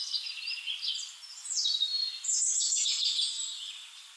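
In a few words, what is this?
birds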